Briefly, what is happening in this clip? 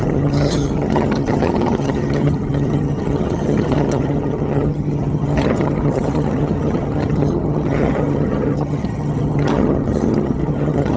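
Santa Cruz Megatower full-suspension mountain bike descending a gravel trail at speed: a steady rush of tyre noise and wind on the microphone, broken by short knocks and clatters as the bike hits bumps.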